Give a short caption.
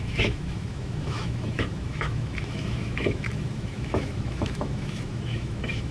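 Wooden spoon stirring moistened rolled oats in a ceramic bowl: soft scraping with a handful of sharp clicks of the spoon against the bowl, over a low steady hum.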